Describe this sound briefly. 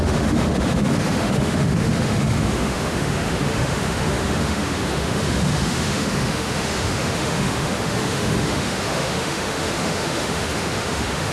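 Thunder rolling over steady rain during a thunderstorm.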